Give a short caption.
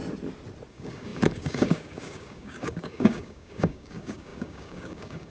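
Hard plastic seat-side trim cover being handled and fitted against the seat.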